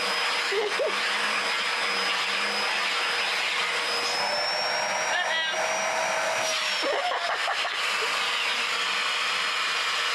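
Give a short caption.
Vacuum cleaner running steadily with a constant high whine while its brush nozzle is worked over a cat's fur.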